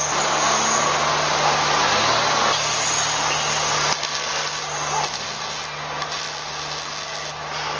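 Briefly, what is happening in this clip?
A steady hiss with a low hum.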